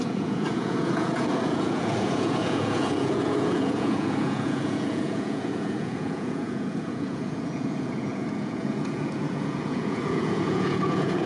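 Steady outdoor background noise with no clear tone, swelling about half a second in and again near the end.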